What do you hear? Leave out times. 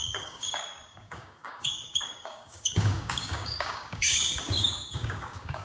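Table tennis ball being played back and forth in rallies.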